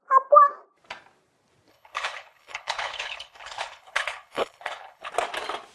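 Large plastic Duplo bricks clattering and scraping against each other in several bursts as they are pushed aside in a pile, starting about one and a half seconds in. Before that, a brief high-pitched call sounds just under half a second in.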